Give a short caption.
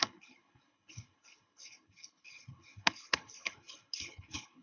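Stylus tapping and scratching on a tablet screen while handwriting.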